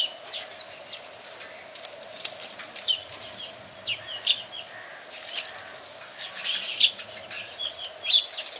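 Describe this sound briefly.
Small birds chirping in short, scattered calls, mixed with frequent brief rustling clicks. A faint steady hum runs underneath.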